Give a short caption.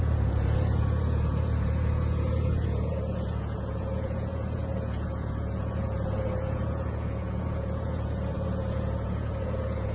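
Massey Ferguson 245 tractor's three-cylinder diesel engine running steadily while pulling a seed drill.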